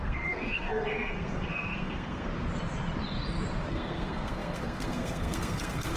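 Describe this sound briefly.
Birds chirping in the open.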